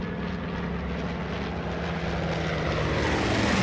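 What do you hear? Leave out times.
Mitsubishi A6M Zero fighter's radial engine and propeller flying past.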